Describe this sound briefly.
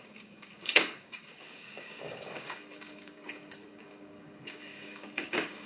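A large cardboard box being handled: scuffs and rubbing on the cardboard with several sharp knocks.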